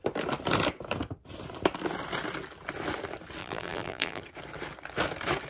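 Packaging and containers being handled: crinkling and rustling, with many small clicks and knocks.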